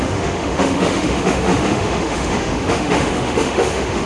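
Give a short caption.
Kintetsu electric train rolling along the track, its wheels clattering over rail joints in a rapid, irregular run of clicks above a steady rumble.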